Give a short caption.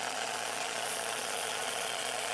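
Small alcohol-fuelled model-boat engine running steadily at an even speed, driving the boat's shaft generator.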